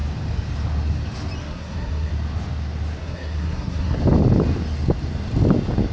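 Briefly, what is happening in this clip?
Double-stack intermodal freight train rolling slowly past: a steady low rumble.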